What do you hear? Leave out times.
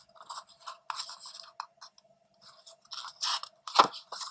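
Paper rustling and sliding as a picture-book page is turned.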